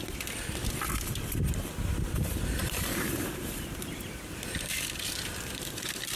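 Crushed black pepper sprinkled by hand over raw marinated chicken legs in a metal pot: scattered light clicks and rustles, with one sharper click about three seconds in.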